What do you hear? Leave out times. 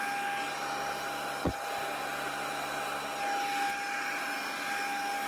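Handheld bedding vacuum cleaner running steadily with a high motor whine as it is pushed over a mattress pad and pillow.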